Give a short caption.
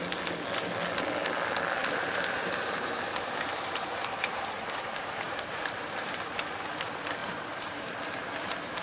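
Rivarossi HO scale 0-4-0 model steam locomotive running on the track: its stock motor and gears hum, with a steady crackle of many small clicks from the wheels on the rails.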